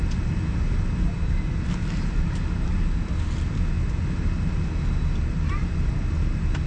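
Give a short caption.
Boeing 787-10 airliner taxiing, heard from inside the economy cabin: a steady, low rumble of the jet engines and airframe, with a few faint clicks from cabin fittings.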